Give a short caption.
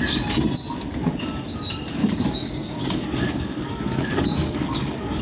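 Small ride-on park train rolling along its narrow track: a steady high squeal from the wheels, with irregular clunks and rattles from the wooden cars.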